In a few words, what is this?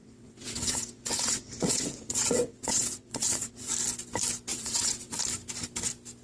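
basting brush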